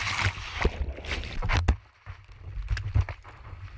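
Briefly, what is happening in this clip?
Skimboard sliding fast through shallow water and wet sand, heard from a camera mounted on the board: a rumble with splashing spray and sharp knocks.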